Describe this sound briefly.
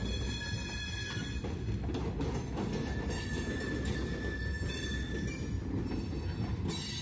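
Freight cars of a mixed manifest train rolling past close by, the wheel flanges squealing against the rails in high, steady tones that come and go in several long stretches, over the low rumble of the wheels.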